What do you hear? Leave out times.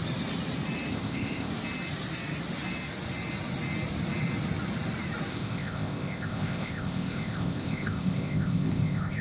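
Car alarm cycling through its tones: a rising whoop, a run of short beeps, a series of falling sweeps.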